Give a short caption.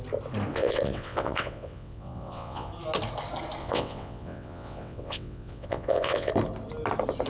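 Hard clacks of backgammon checkers and dice on the board.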